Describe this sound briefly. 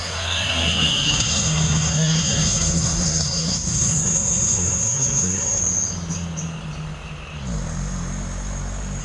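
Diesel engines of loaded Hino trucks passing close by on a hill road.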